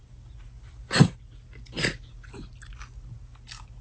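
Small dog sniffing and snuffling at the carpet, with a few short, sharp sniffs, the loudest about a second in.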